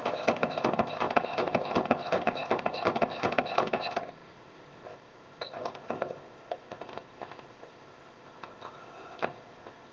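Singer Quantum Stylist 9960 sewing machine stitching with a ruffler attachment fitted, a fast, even run of needle strokes that stops abruptly about four seconds in. After that come only a few scattered light clicks and rustles as the gathered fabric is handled at the foot.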